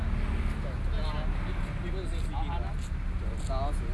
陳中和墓園, Kaohsiung City - in the Park
in the Park, Traffic Sound, In the cemetery, Also monuments, now is also a park
15 May, 17:08